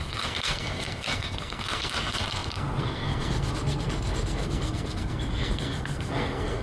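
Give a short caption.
Hand rubbing on wood.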